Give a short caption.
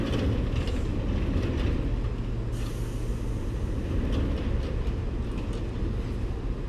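Seibu 2000-series electric train standing at the platform, its equipment giving a steady low hum.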